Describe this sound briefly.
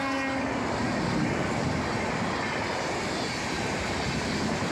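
An Indian Railways express locomotive sounds its horn in two blasts.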